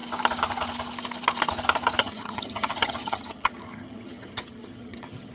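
Cooled custard being beaten in a plastic bowl with a metal wire beater: rapid clicking and tapping of the beater in the thick mixture and against the bowl. The clicking thins out about halfway through.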